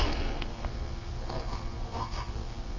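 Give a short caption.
Marker pen writing on a white board.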